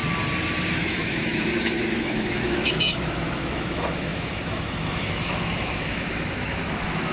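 Road traffic passing close by: motorcycle engines and a heavy dump truck's engine running steadily, with a brief horn toot about two and a half seconds in.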